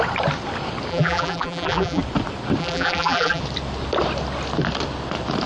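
A kayak being paddled on calm lake water: faint, irregular splashes and drips from the paddle blades.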